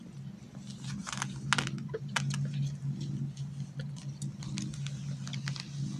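A mother cat purring faintly and steadily while she nurses her newborn kittens, with a scatter of small clicks and rustles, most of them about one to two seconds in.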